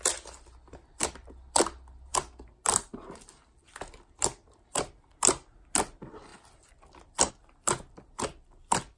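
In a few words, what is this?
slime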